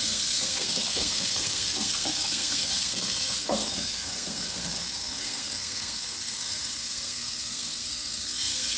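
Kitchen faucet running steadily into a stainless steel sink. About three and a half seconds in, a plastic measuring cup knocks as it goes under the stream, and the water sounds a little softer while it fills the cup.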